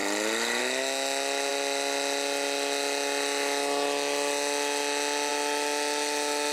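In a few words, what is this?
fire pump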